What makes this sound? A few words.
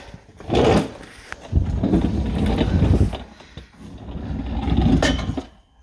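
body movement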